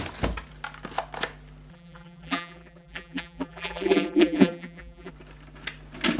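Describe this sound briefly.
Hard plastic parts of a cordless handheld vacuum cleaner being handled, knocked and clicked together, with some rustling of plastic packaging. Under the irregular clicks there is a faint steady hum.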